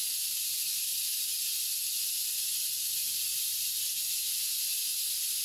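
A steady, even, high hiss of air or spray that does not change in strength.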